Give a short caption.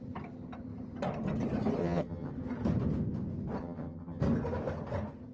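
Excavator diesel engine running steadily, with loud clanks and scraping of steel as an excavator's attachment bites into and drags at a large steel tank, several times.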